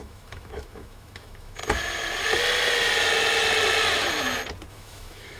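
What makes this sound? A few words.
electric screwdriver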